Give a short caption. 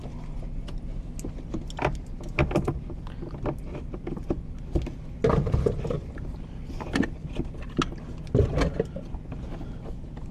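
Braided water hoses being threaded by hand onto the plastic hot and cold fittings of an RV outdoor shower box: scattered light clicks, taps and rubbing of hose and plastic at irregular moments, over a faint steady hum.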